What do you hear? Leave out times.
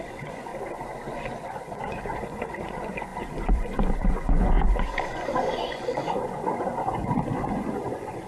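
Underwater sound of a scuba dive.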